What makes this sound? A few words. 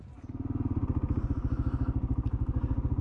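motorcycle engine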